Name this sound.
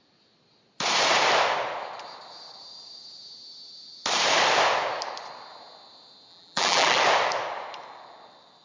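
pistol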